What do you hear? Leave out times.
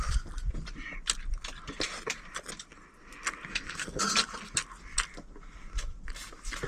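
A spoon clinking and scraping on a metal plate, a run of small irregular clicks.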